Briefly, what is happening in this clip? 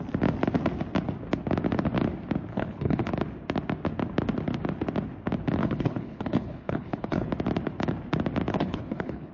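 Aerial fireworks display.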